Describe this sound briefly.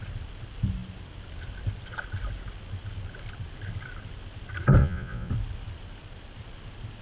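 Knocks and bumps against a plastic fishing kayak while a hooked fish is played beside it, with water splashing alongside.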